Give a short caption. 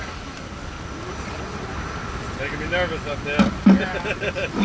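Radio-controlled scale rock crawlers working over granite.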